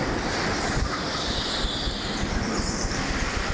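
Go-kart running on an indoor track: a steady, loud engine and rolling noise. A high tyre squeal comes in about half a second in and lasts a couple of seconds.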